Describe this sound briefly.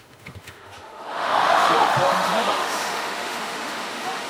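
Badminton rally.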